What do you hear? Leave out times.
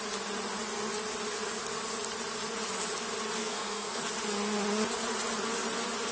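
Bees buzzing in a steady, continuous drone of many wings.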